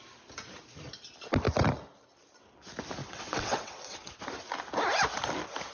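Close handling noises: a short, loud rattling scrape about a second in, then irregular rustling and scraping as an object is handled right by the phone.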